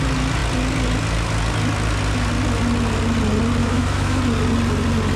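Tractor diesel engines running hard under load while two tractors, an Indofarm 3055 and a Hindustan 60, pull against each other, the engine note wavering slightly up and down.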